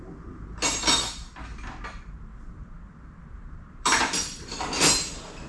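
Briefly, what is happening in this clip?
Clinking and clattering of tools and hardware being handled, in two main bursts.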